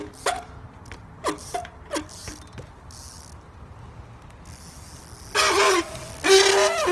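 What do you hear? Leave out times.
20-inch trials bike being hopped and balanced on pavement.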